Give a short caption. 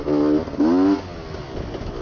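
Beta dirt bike engine heard from on the bike, revs rising and falling over and over as the throttle is opened and shut through tight trail turns. Short knocks and clatter from the bike and trail are mixed in.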